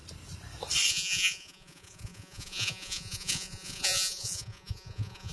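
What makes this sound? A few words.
boiling pot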